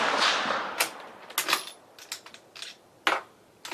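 The rolling echo of a 6.5x55mm Swedish m/96 Mauser rifle shot dies away over the first second. Then the bolt is worked, giving a series of sharp metallic clicks and clacks as it is lifted, drawn back and run home to cycle the spent case.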